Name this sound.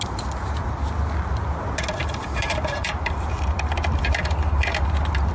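pliers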